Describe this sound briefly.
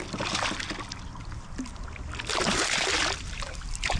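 Water splashing and sloshing as a hooked largemouth bass is fought at the surface.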